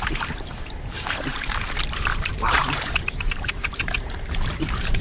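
Splashing and wet slapping in shallow muddy water as fish thrash and hands grab at them, a quick run of short sharp splashes and clicks.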